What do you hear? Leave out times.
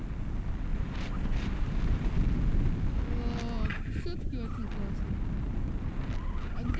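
Airflow buffeting the camera microphone in flight under a paraglider: a steady low wind rumble.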